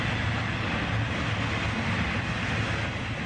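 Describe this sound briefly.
Freight cars of a long Florida East Coast Railway intermodal train, double-stack container cars and trailer flatcars, rolling past close by.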